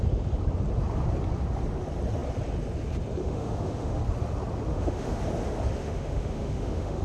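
Wind buffeting the microphone in a steady rumble, over the wash of small river waves lapping at a sandy bank.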